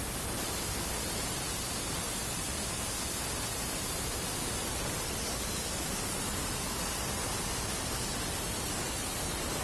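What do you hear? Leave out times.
PlasmaCam CNC plasma cutter's torch cutting through 5/8-inch plate: a loud, steady hiss from the arc and its air jet.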